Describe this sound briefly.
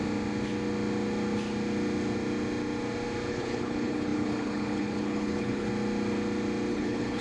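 Hydraulic pump and electric motor of a 'Bend 2000' exhaust pipe bender running steadily, a constant low hum.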